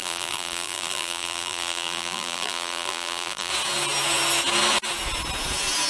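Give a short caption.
DeWalt DWE7492 10-inch table saw running and cutting pallet-wood boards on a crosscut sled, one short cut after another. The motor pitch dips and recovers with each pass as the blade takes load.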